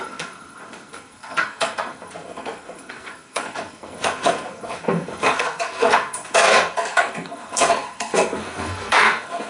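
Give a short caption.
Snap clips of an all-in-one PC's back cover clicking loose as a case opener tool is worked along the seam, with irregular sharp clicks and stretches of scraping and handling of the casing.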